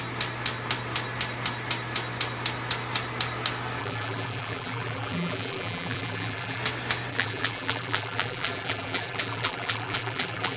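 Erbium resurfacing laser firing in a steady train of sharp snaps, about four a second, as it ablates facial skin. The snaps pause for about three seconds mid-way, then resume. Under them runs the steady hiss of a smoke-evacuator suction tube.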